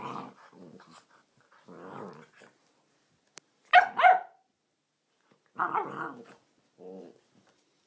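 Dog play-growling in several short bursts, with two sharp barks close together about three and a half seconds in, the loudest sounds.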